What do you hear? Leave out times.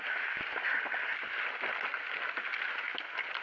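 Mountain bike rolling down a rocky dirt trail, heard through a handlebar camera's microphone.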